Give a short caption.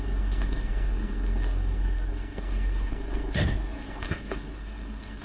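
Small scratches and clicks of a knife tip picking at the plastic shrink-wrap on the edge of a CD case.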